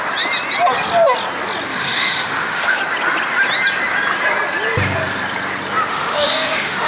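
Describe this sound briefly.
Wildfowl calling: many short duck and goose calls overlapping throughout.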